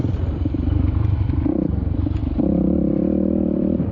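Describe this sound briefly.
Dirt bike engine revving up and down over and over as the throttle is worked on a tight trail, with rattles and knocks from the bike over the rough ground.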